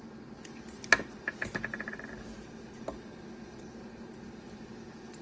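A sharp click, then a run of quick clicks that come faster and faster and die away, as a small hard object drops and bounces to rest on a tabletop. A fainter click follows, over a steady low hum.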